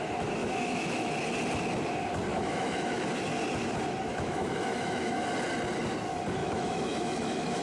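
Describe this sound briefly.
JR West 323 series electric train passing close by, its wheels running over the rails with a steady whine riding on top.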